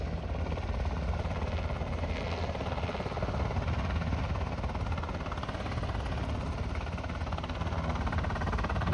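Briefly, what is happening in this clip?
UH-60 Black Hawk helicopters flying low and setting down on the grass: the main rotors beating and the twin turboshaft engines giving a steady high whine, loud throughout.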